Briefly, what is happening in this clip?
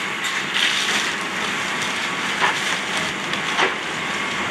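Excavator running while demolishing a building, with debris cracking and knocking several times over the steady machine noise.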